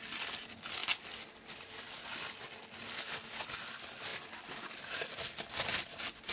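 Thin plastic packaging bag crinkling and crackling as it is handled and pulled open to unwrap a speaker crossover, with a sharper crackle about half a second in.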